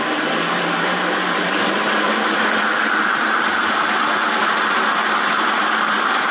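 2000 W brushless DC motor spinning a McLane reel mower's drive and reel blades: a steady motor hum that steps up in pitch about a second in, with a whirring hiss that builds over the next few seconds as the reel gets up to speed.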